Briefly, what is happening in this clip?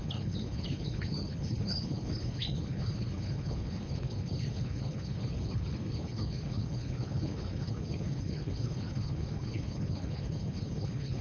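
Insects chirping steadily in an even, pulsing high-pitched trill with a thin continuous whine above it, over a constant low rumble.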